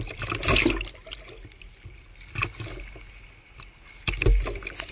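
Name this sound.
sea water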